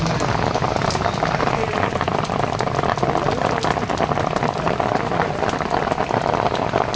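Steady rain, a dense, even crackling patter of drops.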